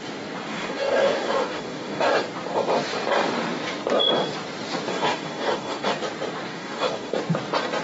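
Pencil scratching on paper on a wooden sketchboard in irregular strokes, heavier for the first few seconds and then lighter, with a short squeak about four seconds in.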